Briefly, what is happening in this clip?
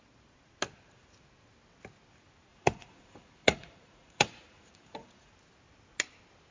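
Chopping.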